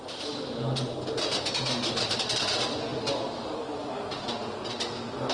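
Murmured voices in a room, with a quick run of rapid clicks about a second in and a few single clicks later.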